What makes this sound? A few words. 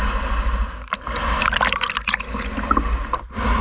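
snorkel breathing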